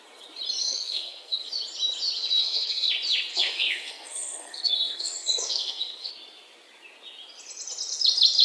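Birds chirping and calling, with quick falling whistles, a short lull, then a run of rapid trilled notes near the end.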